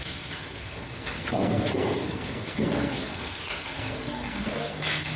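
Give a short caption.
Nunchaku being swung and caught in wrist-roll practice: a few scattered knocks.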